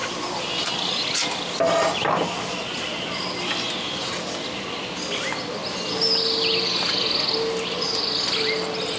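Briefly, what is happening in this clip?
Farmyard ambience of chickens and small birds chirping.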